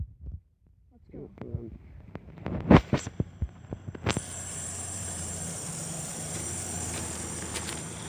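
Handheld camera knocks and thumps from the running camera-holder, with a brief vocal sound and one loud knock. About four seconds in, a steady shrill insect chorus starts suddenly and runs on.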